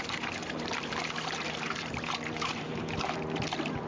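Water splashing and trickling in a continuous crackling wash, with a low steady hum underneath.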